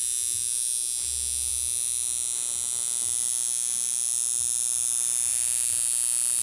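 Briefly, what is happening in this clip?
Coil tattoo machine buzzing steadily while lining a tattoo.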